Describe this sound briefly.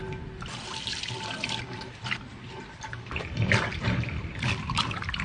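Hand food preparation.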